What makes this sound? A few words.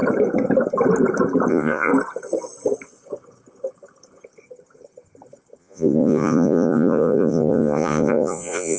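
scuba bubbles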